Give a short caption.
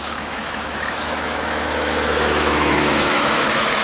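Tatra KT4D tram running along street track toward the listener, mixed with passing road traffic, growing louder.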